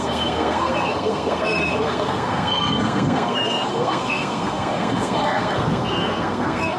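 Outdoor ambience with scattered voices and a steady background hum of traffic. A louder voice-like sound comes in the middle, and short high chirps are scattered throughout.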